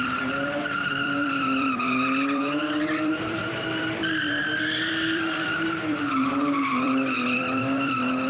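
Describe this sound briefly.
Car engine held at high revs while its tyres squeal continuously, as a car spins donuts.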